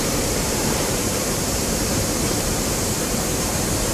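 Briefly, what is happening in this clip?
Steady machinery noise of an injection moulding workcell running.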